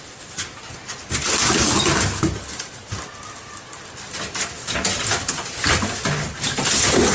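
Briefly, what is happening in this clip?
Cats scrambling through a maze of cardboard boxes.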